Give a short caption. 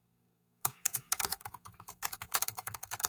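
Typing on a computer keyboard: rapid key clicks in two quick runs with a short pause between, as a sentence is typed out.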